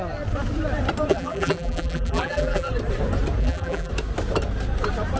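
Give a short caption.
Several voices talking in a busy fish market over a steady low rumble, with scattered sharp knocks and clicks from fish being cut on bonti blades.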